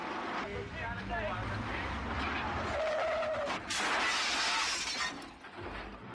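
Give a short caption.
Car collision: vehicle engine noise.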